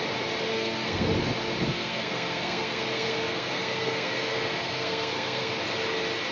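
Steady mechanical hum and whir of a plastic injection moulding machine and its take-off conveyor, with a tone that keeps cutting in and out. A dull low thump comes about a second in.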